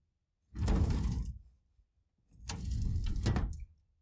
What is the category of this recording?
Sound effects > Objects / House appliances